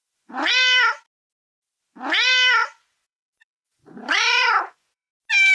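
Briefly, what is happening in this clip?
Recorded domestic cat meows played one after another from a cat-sounds app: more than a dozen separate meows with short silent gaps, in runs of two or three matching calls, each run a different cat's voice and pitch.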